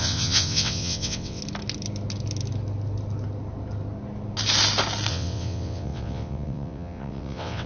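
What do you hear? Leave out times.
A fork clicking and scraping against a charcoal grill's wire-mesh grate as meat patties are lifted and turned.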